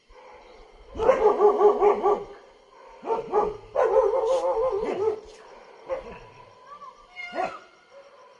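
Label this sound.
dog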